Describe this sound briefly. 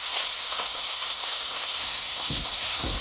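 Thick Kansas City strip steak searing in a frying pan, sizzling and crackling steadily.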